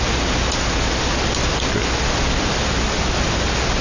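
Steady hiss of background noise, with a few faint, sharp keyboard key clicks in the first two seconds.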